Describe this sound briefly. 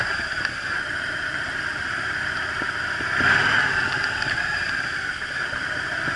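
Yamaha Drag Star 1100's air-cooled V-twin engine running as the motorcycle rides slowly over rough ground.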